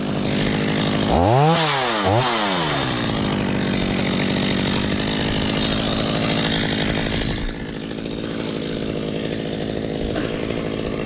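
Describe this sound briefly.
Stihl chainsaw revving up and down in repeated short bursts, each a rise and fall in pitch, as it cuts through coconut palm fronds at the crown of the tree.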